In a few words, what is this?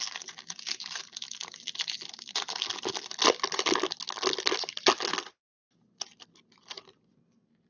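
card pack wrapper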